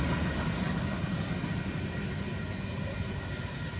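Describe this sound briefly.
Loaded coal hopper cars rolling past on the rails.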